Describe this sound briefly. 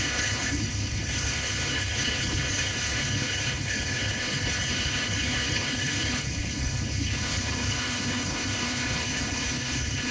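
Dremel rotary tool with a tungsten carbide point running at a steady high whine while engraving a decorative pattern into a metal knife band.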